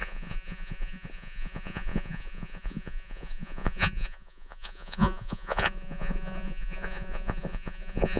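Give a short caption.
Muffled underwater gurgling and bubbling of water picked up by a submerged camera, with a few scattered sharp knocks and clicks.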